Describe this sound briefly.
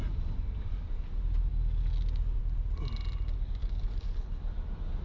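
Steady low rumble of idling vehicles, heard from inside a pickup truck's cab.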